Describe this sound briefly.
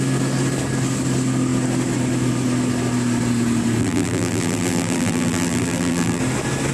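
Outboard motor of an inflatable boat running under way at speed, a steady engine hum mixed with a rushing hiss of wind and water.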